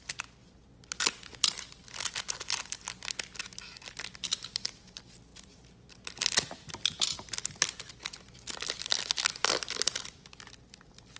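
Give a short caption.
A Panini Select baseball card pack's foil wrapper being crinkled and torn open by hand, in several bursts of crackling.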